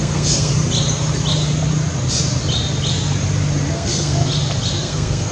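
A bird calling: short high chirps in a phrase that repeats about every two seconds, over a steady low hum.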